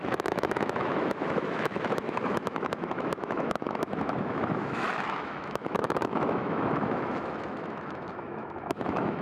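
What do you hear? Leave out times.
Festive fireworks salute: a dense, continuous barrage of bangs and crackling.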